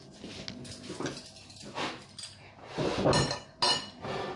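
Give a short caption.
Dishes and cutlery clinking on a table: a scattering of sharp clinks and knocks, some ringing briefly.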